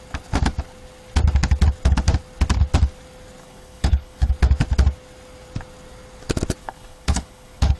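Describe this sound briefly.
Computer keyboard typing in quick bursts of keystrokes separated by short pauses, over a faint steady hum.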